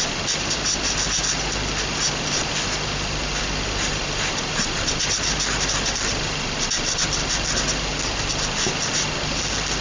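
Stampin' Blends alcohol marker nib scratching across cardstock as hair is coloured in, in faint clusters of quick short strokes.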